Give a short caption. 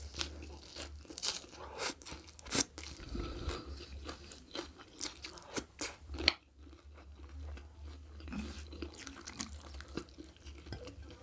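Close-miked mukbang eating sounds: a person chewing and biting food eaten by hand.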